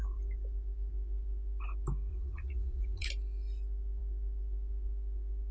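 A few soft computer-keyboard keystrokes over a steady low background hum, typing a short word between about two and three and a half seconds in.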